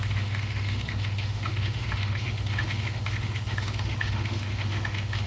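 Pork belly deep-frying in hot peanut oil: the oil bubbles and crackles steadily in a dense patter of small pops. A steady low hum runs underneath.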